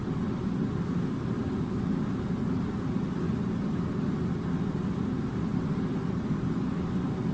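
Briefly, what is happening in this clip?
Steady low rumbling hum of machinery, unchanging throughout, like the drone of an air conditioner or a ship's engines.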